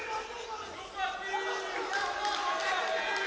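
A referee's whistle blast stopping the bout ends just after the start. Then come shouting voices of coaches and crowd in a large hall.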